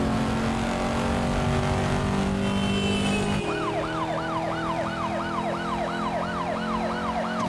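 A car racing past at speed, then a police siren yelping in fast up-and-down sweeps, about three a second, that cut off suddenly.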